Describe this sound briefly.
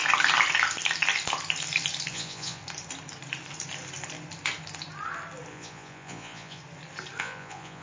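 Moong dal pakodas deep-frying in hot oil in a steel kadai.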